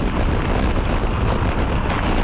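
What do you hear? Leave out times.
Wind buffeting the microphone of a camera on a moving bicycle: a steady, deep rush with no break.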